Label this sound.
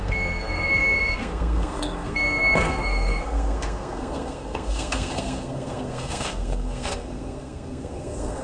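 oven timer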